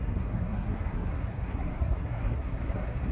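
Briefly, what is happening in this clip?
Steady road and engine rumble of a car heard from inside the cabin while driving.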